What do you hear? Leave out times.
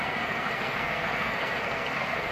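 Diesel engine of a 2010 Peterbilt 387 semi-truck idling steadily.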